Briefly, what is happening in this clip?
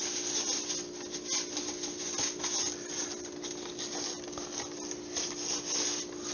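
Salmon fillets laid into a grill pan strewn with coarse kosher salt and pressed down by hand: irregular gritty scraping and crunching of salt crystals under the fish and fingers. A steady low hum runs underneath.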